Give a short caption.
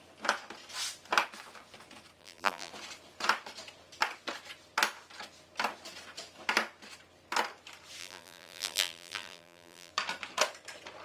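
Eggs being set one by one into a clear plastic egg container.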